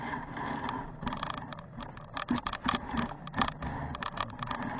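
Handling noise as a camera is picked up and repositioned: an irregular run of clicks, knocks and rubbing over a steady background hum.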